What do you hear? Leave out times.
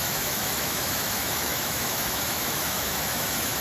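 Mountain waterfall cascading over rock ledges: a steady, even rush of falling water that never lets up.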